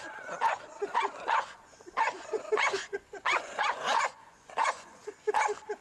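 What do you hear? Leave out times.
Dogs barking and yipping in play while wrestling in snow.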